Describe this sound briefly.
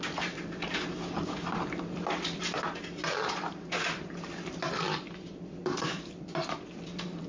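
Metal spoon clinking and scraping against a stainless steel colander while mashing and mixing soft roasted eggplant, onion and garlic. There are irregular clinks throughout, over a faint steady low hum.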